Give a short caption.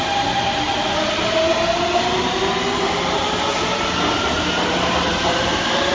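Taipei Metro C321 train departing a station.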